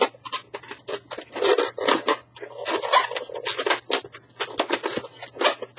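Latex twisting balloons, a black 160 against yellow, rubbing and squeaking as they are twisted and wrapped, in quick, uneven strokes.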